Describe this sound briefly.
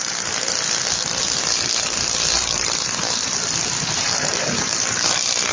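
Gas string trimmer running at high speed.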